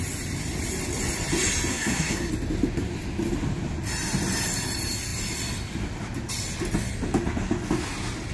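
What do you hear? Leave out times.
Freight train of covered hopper cars rolling slowly past close by: a steady rumble of steel wheels on rail, with clicks over the rail joints.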